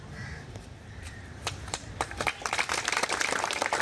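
A small crowd applauding by hand: a few scattered claps about one and a half seconds in, thickening into steady applause.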